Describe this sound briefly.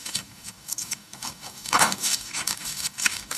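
Glossy slime being scooped, stretched and folded by hand: soft sticky crackles and small clicks.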